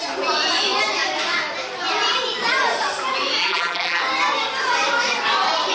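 Many children talking at once: steady, overlapping chatter with no single voice standing out.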